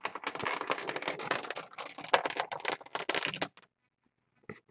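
A Plinko disc clattering down through the pegs of a Plinko board: a quick, uneven run of clicks for about three and a half seconds. A couple of last taps follow near the end as it drops into a slot.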